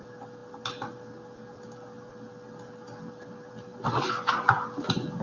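Computer desk clicks: a single mouse click about half a second in, then a quick run of keyboard and mouse clatter near the end, over a steady faint electrical hum.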